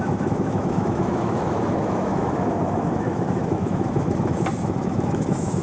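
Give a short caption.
Vintage stationary farm engine (hatsudouki), over 60 years old, running steadily with rapid, even firing pulses.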